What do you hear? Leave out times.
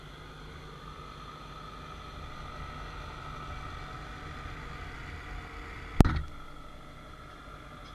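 New Holland T5 tractor's diesel engine running steadily while it pulls a trailed field sprayer across the field, growing slightly louder as it comes closer.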